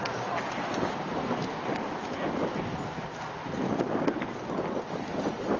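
Footsteps on pavement with irregular clicks and knocks, with indistinct voices in the background.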